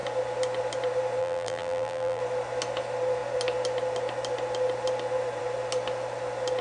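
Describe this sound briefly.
Button presses on a Huanyang VFD's keypad, about twenty quick, uneven clicks as the parameter numbers are stepped through, over a steady electrical hum.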